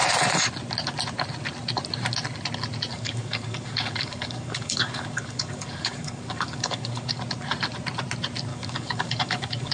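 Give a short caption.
Close-up chewing of spicy grilled pork intestines (gopchang), with wet mouth smacks and small clicks throughout.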